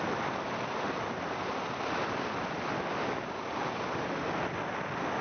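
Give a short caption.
Steady rush of airflow over the onboard camera's microphone of an FPV model aircraft in flight.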